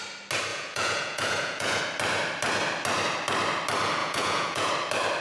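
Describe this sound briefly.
Hammer blows on a metal drift set in the bore of a Ford Transit front wheel hub, knocking out the old wheel bearing. A few blows, a short pause.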